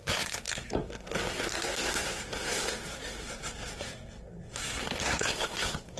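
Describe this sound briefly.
Plastic pouch of shredded cheddar cheese crinkling as it is handled and tipped out into a glass measuring cup.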